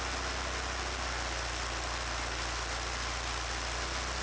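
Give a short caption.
Light aircraft's piston engine and propeller running on the ground, with a steady low drone.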